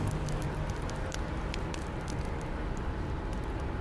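Steady background hiss of a workshop's room ambience, with faint, scattered crackles and ticks.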